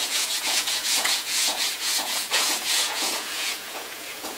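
Whiteboard eraser wiping marker off a whiteboard in quick back-and-forth strokes, about four a second. The rubbing is faint and stops a little before the end.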